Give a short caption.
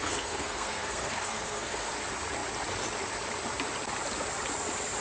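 Steady rush of a flowing stream.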